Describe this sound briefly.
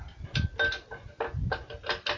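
Metal hand tools clinking and knocking against the engine: a socket on a long bar being fitted to the flywheel bolts of a Peugeot 504 diesel engine, with a few short metallic rings early on and irregular sharp clicks throughout.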